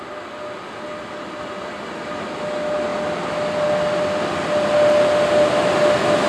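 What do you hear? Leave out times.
VR Sr1 electric locomotive approaching and growing steadily louder, its steady whining tone rising above a swelling rumble of wheels on rail.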